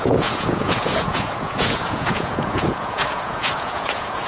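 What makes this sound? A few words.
footsteps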